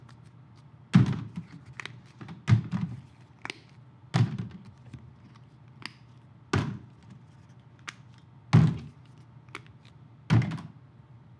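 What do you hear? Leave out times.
Plastic squeeze bottles of paint set down one after another on a tabletop: a couple of dozen separate knocks at irregular intervals, some coming in quick pairs.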